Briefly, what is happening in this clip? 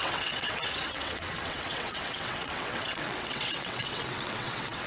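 Insect chorus.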